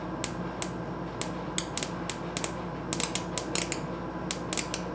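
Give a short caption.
High-voltage sparks snapping across the gap between two alligator clips, driven at about 6 kV DC by an Acopian high-voltage supply with its current held under a milliamp. It starts with one loud snap.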